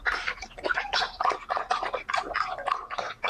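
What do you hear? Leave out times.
Two puppies eating noodles from a plastic tray: fast, wet chewing and smacking, a dense irregular run of small clicks and slurps that never stops.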